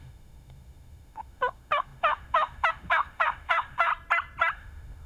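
A series of about a dozen turkey hen yelps, evenly spaced at roughly three a second, starting soft and quickly growing loud.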